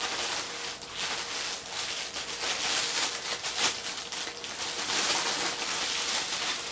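Clear plastic wrapping crinkling and rustling in continuous irregular crackles as hands pull it off a long bayonet blade.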